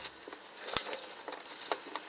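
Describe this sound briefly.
Kitchen paper crinkling and rustling as wooden cooking chopsticks are rolled over it on a mango-wood cutting board, with scattered light clicks and taps.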